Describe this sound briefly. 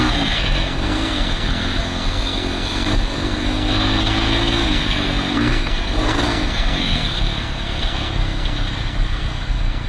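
Small off-road vehicle engines revving and running.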